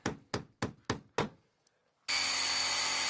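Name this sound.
hammer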